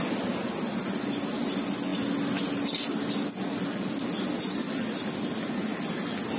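Outdoor ambience of wildlife: many short, high-pitched chirps scattered through, loudest around the middle, over a faint steady high tone, with a quick run of ticks near the end.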